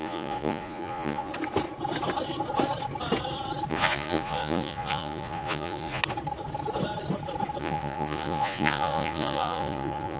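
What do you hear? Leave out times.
Bricklaying with steel trowels: irregular sharp taps of trowels on fired-clay bricks and scraping of mortar, over a steady high hum.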